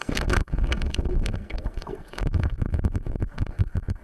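A camera is dunked into a flowing stream, with a splash about a third of a second in. Then comes the muffled underwater rumble of the current, with many sharp clicks and knocks against the camera housing.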